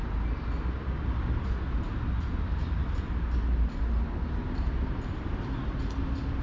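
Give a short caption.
Busy city street traffic: a steady rumble of passing cars and buses.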